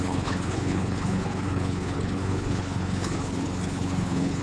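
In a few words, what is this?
lawn mower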